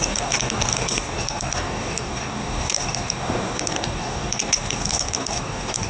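Irregular small, sharp clicks, some in quick clusters, over the steady faint hum of a quiet conference room.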